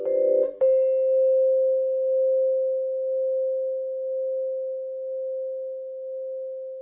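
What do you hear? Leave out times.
Vibraphone.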